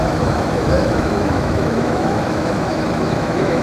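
Heritage train of wooden-bodied passenger coaches moving slowly, a steady low running noise without a clear rhythm.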